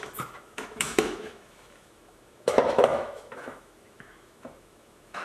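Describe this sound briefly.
Plastic food processor bowl being handled.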